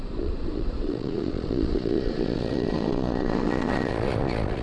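Motors and propellers of a 5-inch FPV quadcopter (T-Motor F40 Pro, 1950 kV) running in flight. The sound grows louder as the quad comes close, is loudest about four seconds in, then fades as it flies away.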